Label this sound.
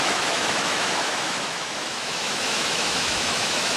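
waterfall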